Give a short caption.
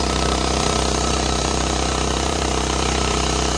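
Portable band sawmill's gas engine running at full speed while the band blade cuts through a log.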